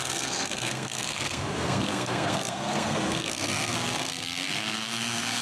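Several demolition derby cars' engines revving at once, with a few sharp knocks in the first half.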